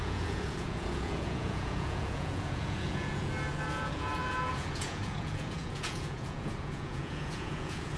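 Street traffic running steadily, with a vehicle horn honking for about a second and a half midway. A couple of sharp knocks come just after it.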